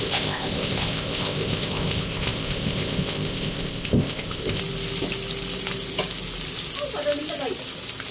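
Whole round scad (galunggong) frying in hot oil in a pan: a steady sizzling hiss with scattered crackles of spattering oil, and one louder pop about four seconds in.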